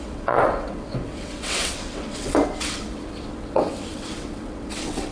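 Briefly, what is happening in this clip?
Glass storage jars and bamboo lids being unpacked and set on a tabletop: scattered clinks and knocks of glass and wood, a few of them sharp.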